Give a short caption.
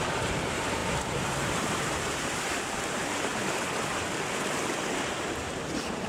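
Fast white water rushing and churning in the channel of a river rapids raft ride, a steady loud rush.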